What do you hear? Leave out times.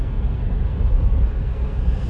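Steady low rumble of a moving vehicle, starting and stopping abruptly.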